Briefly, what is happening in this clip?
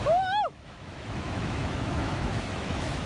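Steady loud rushing of a muddy flood torrent released by a dam collapse, with onlookers giving about five short shouts spread through it.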